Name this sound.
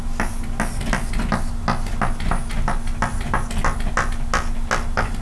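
chalk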